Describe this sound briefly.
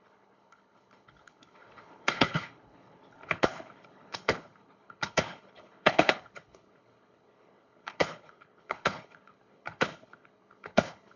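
Progressive onion chopper-dicer's plastic lid slammed down again and again, forcing tomato pieces through its blade grid.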